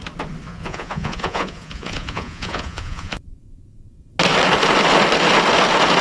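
Thunderstorm sounds: scattered raindrops ticking over a faint low rumble. Then comes a sudden gap, followed by a loud rushing hiss of rain for about two seconds, and near the end a low thunder rumble sets in.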